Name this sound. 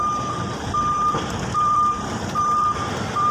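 reversing alarm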